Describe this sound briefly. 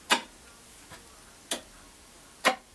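Small 13-inch CRT television switched on and off over and over by its power button.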